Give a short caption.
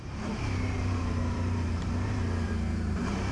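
Can-Am Outlander 570 XMR ATV's V-twin engine running under load in four-wheel drive, revs rising and falling as it climbs.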